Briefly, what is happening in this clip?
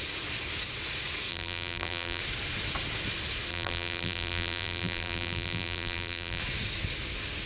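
Approaching DF4DD diesel locomotive hauling a coal freight train.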